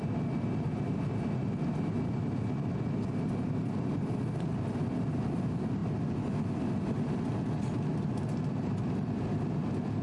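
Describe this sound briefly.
Steady cabin roar of an Airbus A350-900 airliner in flight: Rolls-Royce Trent XWB engine and airflow noise heard from a window seat.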